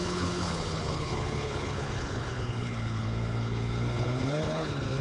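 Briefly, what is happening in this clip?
2004 Polaris RMK 800 snowmobile's two-stroke twin running under way, its pitch rising and falling with the throttle.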